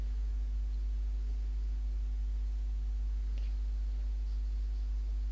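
Steady low electrical mains hum with a faint buzzing edge. A faint click about three and a half seconds in.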